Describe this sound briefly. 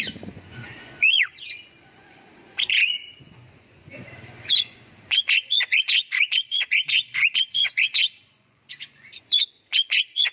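Javan myna (jalak kebo) calling: a few separate squawks and a gliding whistled note.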